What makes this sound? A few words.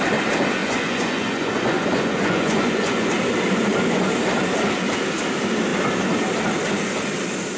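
train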